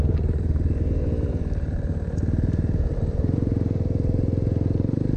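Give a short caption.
150cc pit bike engine running while the bike is ridden, its pitch climbing again and again as it revs up and dropping back in between.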